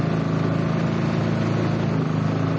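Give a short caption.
Engine-driven multi-purpose chopper-shredder machine running steadily at a constant speed, with a loud, even hum and rushing noise.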